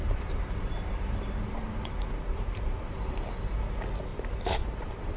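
A person eating soft cream cake from a spoon: wet mouth and chewing sounds with scattered small clicks over a steady low hum, and one sharper click about four seconds in.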